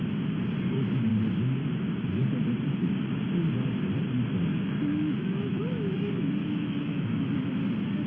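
All India Radio's Hindi shortwave service on 9865 kHz, received weakly on a software-defined radio in synchronous AM. A steady rush of static and noise, cut off above about 4 kHz, with faint programme audio buried underneath.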